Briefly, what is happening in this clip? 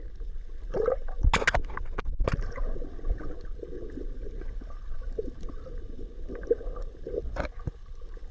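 Underwater water noise picked up by a submerged camera: muffled rushing and gurgling. There are a few sharp knocks.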